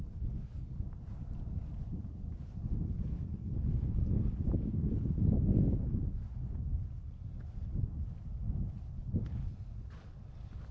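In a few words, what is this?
wind noise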